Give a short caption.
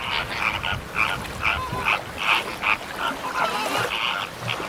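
A flock of waterbirds calling: a dense chorus of goose-like honking.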